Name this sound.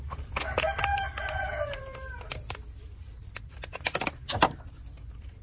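rooster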